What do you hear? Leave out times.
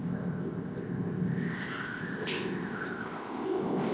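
Race car engine running steadily.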